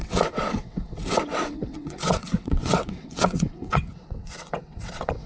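Steel cleaver chopping green onions on a wooden cutting board, each stroke a sharp knock of the blade on the board, about two a second. The strokes get lighter and quicker near the end.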